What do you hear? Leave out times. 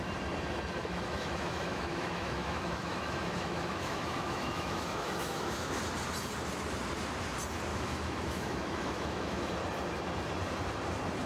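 Freight train of tank cars rolling past: a steady rumble of steel wheels on the rails, with wheels clicking over rail joints and faint high wheel squeal at times.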